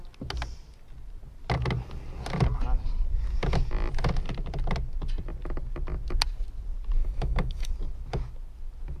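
Clicks and knocks from handling a just-landed fish and tackle aboard a plastic kayak, with a low rumble. They come in an irregular string, thickest from about one and a half to four and a half seconds in.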